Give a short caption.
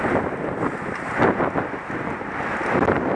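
Wind rushing over a helmet camera's microphone while riding at speed in a bunched road-race field: a steady rush with a few brief louder gusts.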